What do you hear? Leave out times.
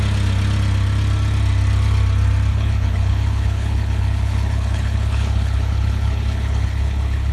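Talbot Express camper van's engine idling steadily, heard from underneath the van.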